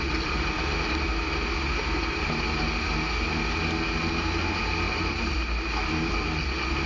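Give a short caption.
A dirt-track stock car's V8 engine running under racing load, heard loud and steady from inside the cockpit.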